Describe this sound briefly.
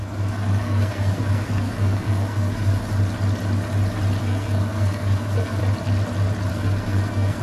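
Flour-coated chicken wings deep-frying in hot vegetable oil, a steady dense sizzle and crackle, over a steady low hum.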